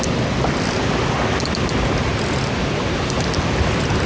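Steady rushing noise of rough, churning tailwater below a dam, with a few short runs of light clicking from a fishing reel being cranked, about a second or so apart.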